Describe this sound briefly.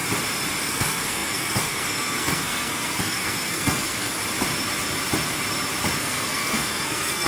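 Paper honeycomb core production line running: a steady mechanical clatter from the roller machinery feeding kraft paper.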